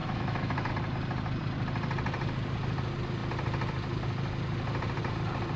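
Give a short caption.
A car engine running steadily at low revs, an even low hum without changes in speed.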